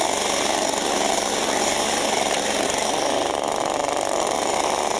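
Several small two-stroke petrol chainsaws running steadily together while being juggled. Their carburettors are set so the chains spin continuously even at idle.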